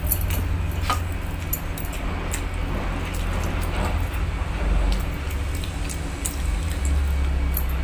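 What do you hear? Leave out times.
Bangles clinking and jangling on the wrist as a hand mixes and squishes soaked rice in water in a steel bowl, with many small scattered clinks over a low rumble.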